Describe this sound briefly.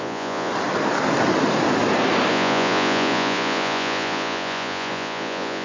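Surf on a sandy beach.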